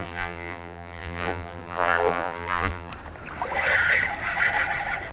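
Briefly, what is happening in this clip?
A Shimano Nasci spinning reel being cranked against a hooked pompano on a bent rod, over water lapping and wind on the microphone.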